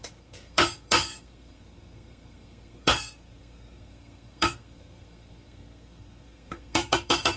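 A mallet striking a metal pear shader stamp into damp leather. A few single knocks come a second or two apart, then a quick run of about six lighter taps near the end. These are clean-up hits that tidy the stamped impression of a paw pad.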